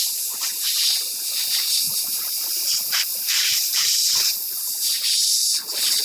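Gravity-feed airbrush spraying paint: a high hiss that swells and eases in short surges.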